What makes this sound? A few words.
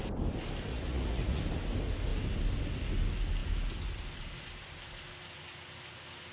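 thunderstorm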